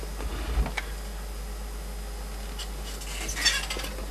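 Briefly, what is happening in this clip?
Steady low hum from a switched-on homemade amplifier, with a few light clicks and knocks scattered through it.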